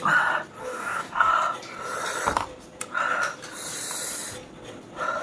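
A person gasping and panting through the mouth in short bursts about a second apart, drawing air in to cool a mouth burning from very hot chilli noodles.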